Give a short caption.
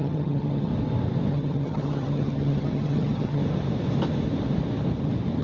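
Cabin noise over the wing of an Embraer E175 landing and rolling out on the runway: a steady rush of turbofan engine and airflow noise with a thin high whine.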